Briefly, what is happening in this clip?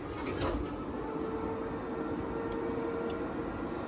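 EP2K DC electric locomotive standing coupled to its train, its auxiliary machinery running with a steady hum.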